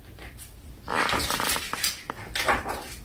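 Pages of a hardcover picture book being turned and handled: a faint rustle of paper with a few small clicks, starting about a second in and lasting about two seconds.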